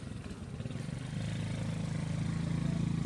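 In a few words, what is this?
vehicle engine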